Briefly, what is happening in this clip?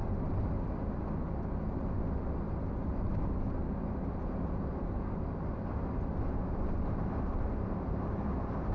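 Steady rumble of tyre and engine noise heard inside the cab of a vehicle cruising along an asphalt road, with a low, even engine hum underneath.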